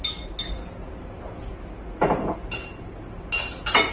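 Tableware at a meal: a spoon and chopsticks clinking against porcelain bowls and dishes, about five sharp clinks, each with a short ring. A single duller, softer knock comes about two seconds in.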